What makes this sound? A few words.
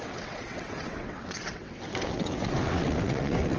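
sea waves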